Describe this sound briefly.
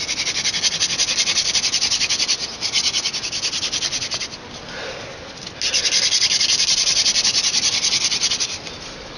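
Hand-drill friction fire: a wooden spindle spun back and forth between the palms grinds into a wooden hearth board with a dry, raspy rubbing.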